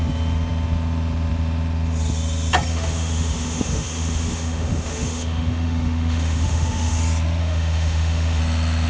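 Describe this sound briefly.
Diesel engine of a 5.5-tonne Hitachi mini excavator running steadily under load as it works a five-finger grapple and rotator.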